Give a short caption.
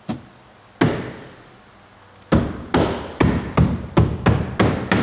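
Open palm striking a plastic B-pillar trim panel to snap its clips into the pillar.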